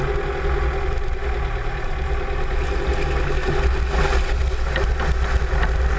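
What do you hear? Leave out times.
Four-wheel-drive vehicle's engine running steadily at low speed, heard close to the front wheel with a heavy low rumble, as its off-road tyre rolls over a dirt track, with a few light knocks from twigs and stones.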